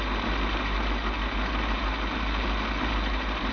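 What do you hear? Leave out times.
Bensen B-7M gyrocopter in flight, its engine and propeller running steadily, with wind buffeting the onboard microphone.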